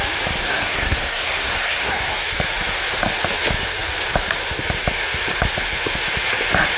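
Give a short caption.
Hiker's footsteps on a trail.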